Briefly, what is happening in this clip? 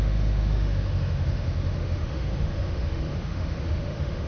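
Interior noise of an Enviro400H City hybrid double-decker bus running.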